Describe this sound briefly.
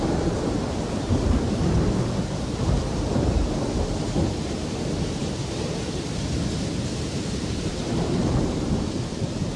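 Recorded thunderstorm.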